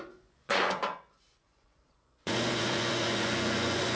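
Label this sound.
power saw and sander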